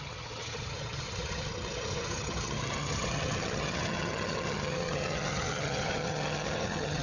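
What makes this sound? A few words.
model aircraft engine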